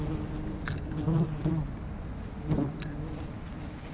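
A mass of wild honeybees buzzing in a steady hum at their nest, stirred up by smoke. A few short, sharp rustles of leaves and twigs come about a second in and again near three seconds.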